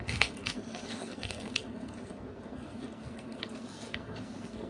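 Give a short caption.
Eating sounds: chewing and mouth smacks, with fingers tearing fried puri.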